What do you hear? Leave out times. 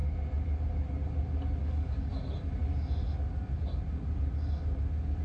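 Steady low rumble and hum in the cab of a Class 186 TRAXX electric locomotive under way.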